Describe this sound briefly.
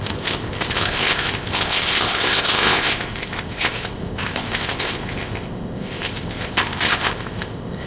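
Water heating in an electric cooking pot with a glass lid, crackling and ticking in swelling waves as it nears the boil, over a faint steady hum.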